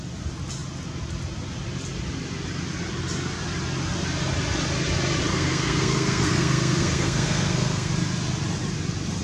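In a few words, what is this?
traffic noise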